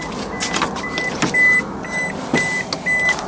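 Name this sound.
car chime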